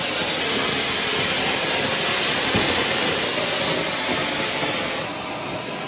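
Ground fountain firework (anar) spraying sparks with a steady hiss that eases slightly near the end.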